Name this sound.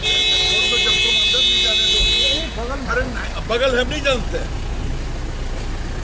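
car horn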